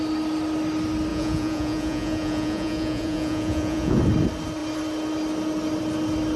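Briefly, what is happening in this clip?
Machine-shop sound around a large CNC horizontal boring mill: a steady hum at one pitch.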